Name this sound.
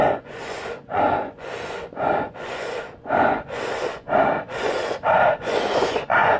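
breathing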